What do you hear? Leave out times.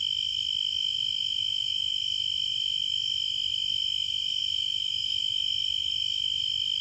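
Steady chorus of insects: a continuous high-pitched trill that holds level throughout.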